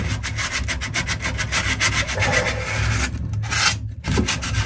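Sandpaper on a hand sanding block rubbed rapidly back and forth across a copper water pipe, a quick run of rasping strokes with a couple of brief pauses near the end. The pipe is being roughed up around a pinhole leak so that epoxy putty will stick to it.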